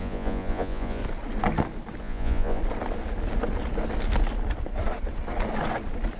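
Mountain bike ridden down a rough dirt singletrack: tyres crunching over stones and dirt, the bike rattling and knocking over bumps, with wind rumbling on the camera's microphone.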